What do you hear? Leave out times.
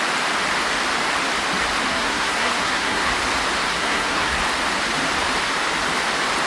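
Steady rushing of a forest stream's flowing water, with no other event standing out.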